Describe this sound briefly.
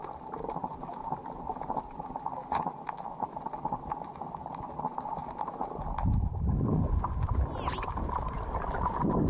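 Muffled underwater sound picked up by a GoPro inside its waterproof housing: a dull water rumble with scattered faint clicks.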